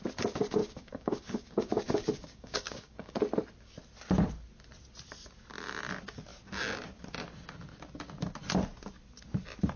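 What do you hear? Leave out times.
Hands handling a cardboard iPad box on a wooden desk, with scattered soft taps and knocks.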